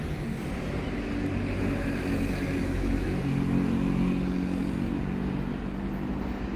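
Diesel engine of Taiwan Railway diesel-electric locomotive R165, heard approaching unseen through the tunnel ahead of its cement hopper train: a steady low engine drone with several tones, growing louder to about three and a half seconds in.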